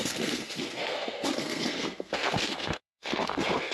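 Footsteps crunching and sliding on loose rock scree while walking downhill with small steps, with a few sharp knocks of stones. The sound cuts out briefly about three seconds in.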